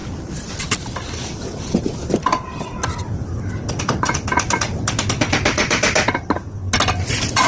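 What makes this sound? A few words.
trowel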